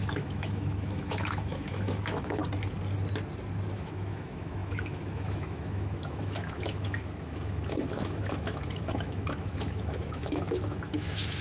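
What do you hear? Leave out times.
Raw lungs being washed and handled by hand in a stainless steel sink: scattered wet squelches and small knocks.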